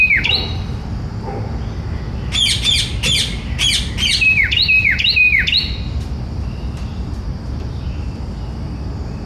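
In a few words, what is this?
parakeet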